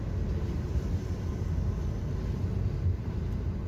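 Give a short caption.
Steady low rumble of a car driving on the road: engine and tyre noise heard from inside the cabin.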